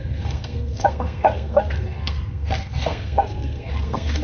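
A chef's knife carving a roast duck on a china plate: a scattering of short clinks and scrapes as the blade knocks against the plate, over a low steady hum.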